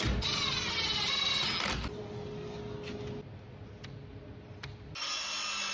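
Workshop tool sounds: sharp clicks and a short whirring as a screw goes into a panel edge, then, from about a second and a half before the end, a cordless Makita circular saw cutting through the wooden slat panel with a steady high-pitched noise.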